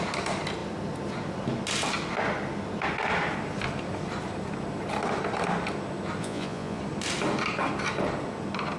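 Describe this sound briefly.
Irregular light clicks and taps, a few with a short ring, from a screwdriver and hands handling the plastic case of an HP Pavilion dv6000 laptop as it is taken apart.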